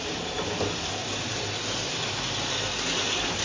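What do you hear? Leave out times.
Märklin Metallbaukasten E60 model locomotive running, its geared-down Märklin 1022 electric motor whirring through the reduction gearing while the metal wheels roll on the track.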